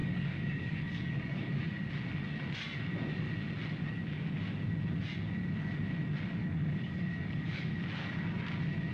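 Steel mill machinery and furnaces, a steady heavy rumble with a thin high whine over it and a few short clanks.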